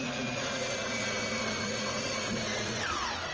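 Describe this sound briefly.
Cordless drill driving a scored floor screw into a wooden floorboard through a depth-control guide, its motor whine sagging slowly in pitch under load.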